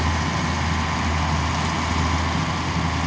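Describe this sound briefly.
Crop Star NSG 930 combine harvester running in the field while harvesting paddy: a steady, low diesel engine drone.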